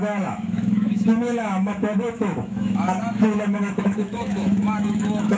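Voices talking almost without a break, over a steady low hum.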